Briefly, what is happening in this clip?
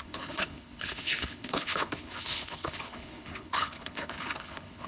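Hole-punched paper pages being handled and fitted onto a metal wire binding comb: soft paper rustling with scattered light clicks and taps.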